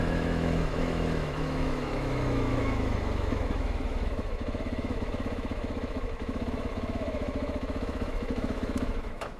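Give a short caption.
Motorcycle engine running at low speed.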